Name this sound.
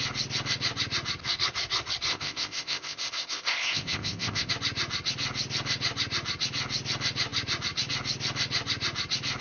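wood scraping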